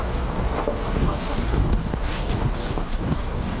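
Jeep driving slowly on a gravel road, heard from inside the cab: a steady low engine and tyre rumble with light crunches from the gravel, and wind buffeting the microphone.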